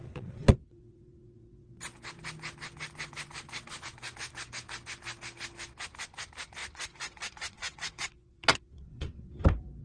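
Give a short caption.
Furniture being handled: rubbing and sharp knocks, as of a wooden dresser drawer sliding and shutting.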